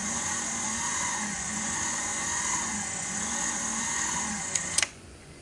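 Small battery-powered electric motor of a Casdon Hoover Electron 1100 toy washing machine starting with a click and turning the drum of wet whites, a steady high whine over a hum whose pitch sags about every second and a half. It stops about four and a half seconds in with a couple of clicks. The owner finds the drum struggling to turn and thinks the motor needs replacing.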